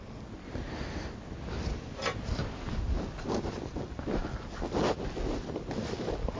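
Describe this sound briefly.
Short steel pipe and angle-iron offcuts clinking and knocking against each other and a metal table as they are handled, in a handful of separate knocks.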